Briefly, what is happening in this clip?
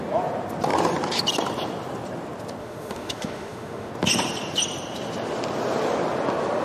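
Tennis ball struck by rackets during a stadium rally.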